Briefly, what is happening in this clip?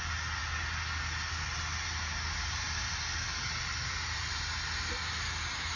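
Steam-hauled passenger train approaching: a steady hiss of steam over a low rumble, getting gradually louder as the train comes closer.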